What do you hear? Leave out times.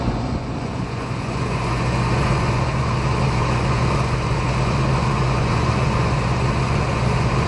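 A small engine running steadily at a constant speed.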